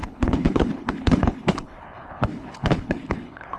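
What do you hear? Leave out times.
Volley of shotgun blasts from several waterfowl hunters firing together at a passing flock of Canada geese.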